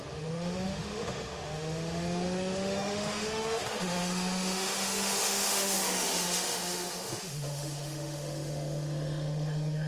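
Drag-racing cars, among them a turbocharged Ford Fiesta ST, accelerating hard from the line, their engine pitch rising through each gear and dropping back at shifts about a half, three and a half and seven seconds in. A rush of noise swells and fades as the cars pass about five and a half seconds in, and a steady engine tone holds near the end.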